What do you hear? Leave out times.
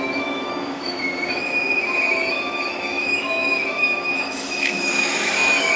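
Electric multiple-unit train rolling slowly along a station platform, its wheels squealing in several steady high-pitched tones over the running rumble.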